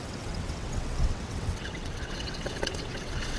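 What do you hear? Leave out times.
Shallow creek water trickling and pouring around a metal gold sluice box set in the streambed.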